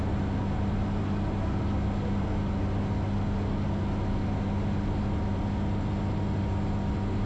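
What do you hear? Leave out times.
Light aircraft's engine and propeller running steadily in level flight, heard inside the cockpit as a constant low hum under a wide rushing noise.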